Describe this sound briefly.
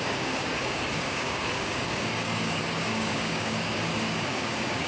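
Heavy rain pouring down, a steady, even hiss that does not let up.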